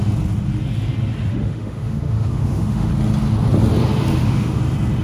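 Zero-turn riding mowers cutting tall, overgrown grass, their engines and blades running in a loud, steady drone.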